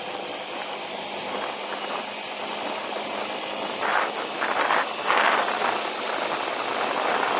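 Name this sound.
wind noise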